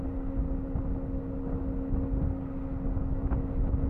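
Steady machinery hum on a chemical tanker's deck, one constant low tone, with wind buffeting the microphone as an uneven low rumble.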